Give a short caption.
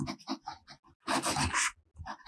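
A fountain pen nib scratching across 20 lb copy paper as cursive words are written, in short bursts of strokes with brief pauses between words.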